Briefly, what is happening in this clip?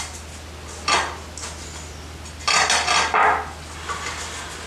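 Irregular sharp clicks and short scraping clacks of ceramic floor tiles and plastic tile spacers being worked by hand. The tile is sitting off its line and won't seat.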